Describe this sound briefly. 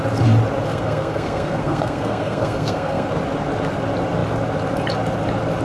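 Closed-mouth chewing of a bite of hard frozen ice cream bar: faint scattered crunching clicks over a steady hiss and hum.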